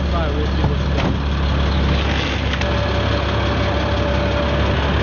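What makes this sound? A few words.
truck engine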